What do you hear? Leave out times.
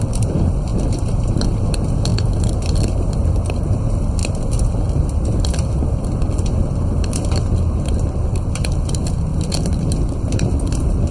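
Wood fire crackling: frequent irregular pops and snaps over a steady low rumble of flames.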